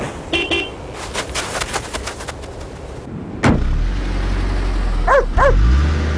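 Snow crunching and crackling as a dog rolls on its back in it, then a sudden sharp sound and the steady low hum of a running car, with two short dog barks over the hum.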